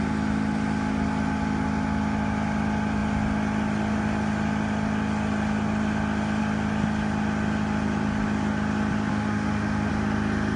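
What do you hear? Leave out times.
115 hp outboard motor running at a steady towing speed, a constant even drone that does not change pitch, with the hiss of wake water and wind over it.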